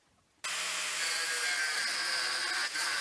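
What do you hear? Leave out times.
An angle grinder with a thin cut-off disc cutting through steel flat bar held in a vise.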